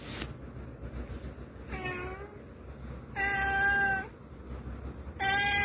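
Tabby-and-white domestic cat giving three drawn-out, complaining meows as a finger pokes at its face. The first is shorter and fainter; the last two are louder and longer.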